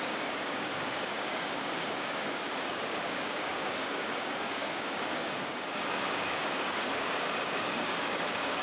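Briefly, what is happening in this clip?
Steady rush of water running through the reverse Archimedean screw turbine and over the weir.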